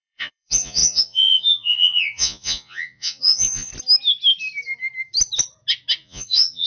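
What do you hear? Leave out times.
Male hill blue flycatcher (sulingan gunung) singing a loud, rapid, unbroken stream of varied high whistles, slurred notes and short trills.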